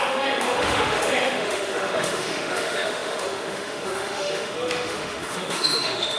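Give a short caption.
Table tennis balls clicking off paddles and tables in a rapid, irregular patter from several matches played at once in a sports hall, with people talking in the background.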